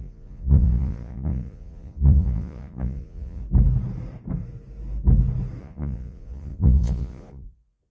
Sound effects > Vehicles
Windscreen wipers heard from inside a car in dry conditions; Repeated mechanical clunking, wipers sliding against glass. Recorded on the Samsung Galaxy Z Flip 3. Minor noise reduction has been applied in Audacity. The car used is a 2006 Mazda 6A.